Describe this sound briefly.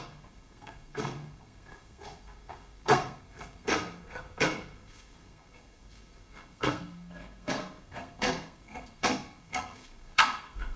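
Makita electric metal shear running and cutting through sheet metal.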